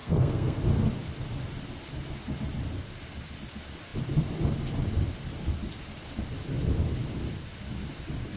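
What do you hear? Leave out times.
Steady rain with repeated rolls of thunder.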